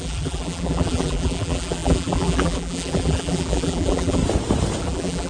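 Wind buffeting the microphone of a moving river boat, with water rushing past the hull and the low rumble of the boat's motor underneath.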